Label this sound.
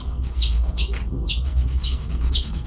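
spray can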